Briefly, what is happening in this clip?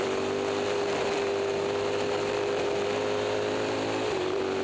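Moto Morini 350 V-twin racing motorcycle engine running hard under load. Its pitch climbs in steps, with short dips at gear changes.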